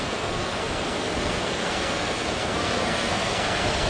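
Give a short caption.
Steady rush of water spilling over a concrete dam spillway into rocky rapids.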